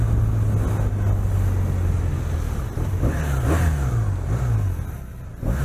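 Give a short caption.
Police motorcycle engine running steadily under wind noise.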